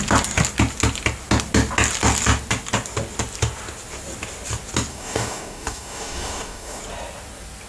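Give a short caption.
Hands patting and pressing a ball of dough flat on a floured stone worktop.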